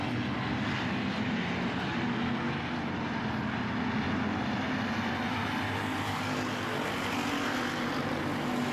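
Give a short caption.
A field of dirt-track stock cars racing around the oval, their engines running loud and continuous as the pack laps.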